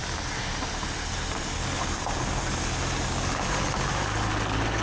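Narrow-gauge steam tank locomotive moving slowly towards the listener: a low rumble that grows steadily louder, with scattered clanks and knocks from about two seconds in.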